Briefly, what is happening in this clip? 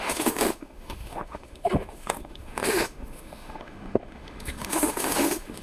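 Close-miked eating.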